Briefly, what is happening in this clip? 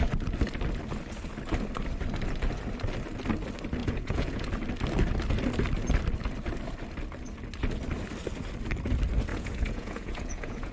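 Mountain bike riding down a rocky trail: the tyres crunch and knock over stones while the bike rattles and clicks over the bumps, over a constant low rumble.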